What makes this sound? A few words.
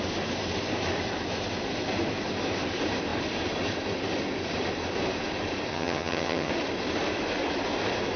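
freight train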